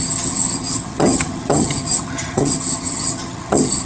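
Handwriting on a touchscreen: about five pen-down taps with scratchy strokes between them as a word is written. A steady low hum runs underneath.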